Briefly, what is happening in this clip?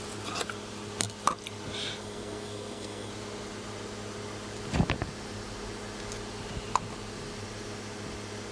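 A steady electrical hum from a room appliance, with scattered small taps and clicks as utensils are handled and a kiwi is peeled by hand.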